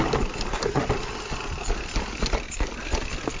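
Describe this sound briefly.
Mountain bike descending a rough downhill trail at speed: a steady rush of wind and tyre noise with constant rattling and clicking from the bike as it rides over the terrain.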